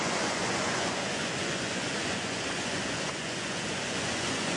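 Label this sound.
waterfall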